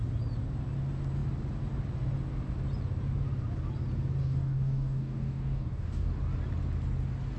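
A steady, low engine hum, unchanging in pitch, over outdoor background noise and faint voices.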